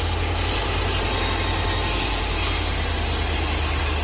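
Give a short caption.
EMD diesel locomotives, a Western Pacific GP20 leading an FP9A, working under load with a steady deep engine drone as the train passes.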